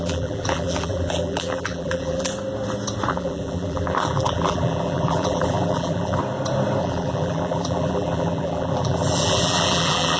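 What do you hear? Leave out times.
A plastic sauce pouch crinkling as it is squeezed out into a steel pot, the thick kurma sauce squelching and dripping out.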